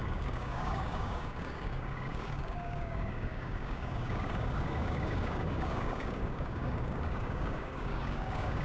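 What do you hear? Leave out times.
Steady wind buffeting and rumble on the microphone as an electric dirt bike rides fast over bumpy grass, with faint whines that rise and fall.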